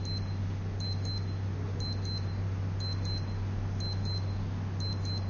Alarma Reloj Casio
Alarm on a Casio Watch
Joaco CSP
Alarm, Reloj, Watch, Alarma, Casio